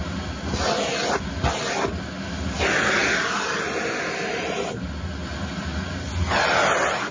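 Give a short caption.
Cylinder vacuum cleaner running steadily, its nozzle drawing at long doll hair.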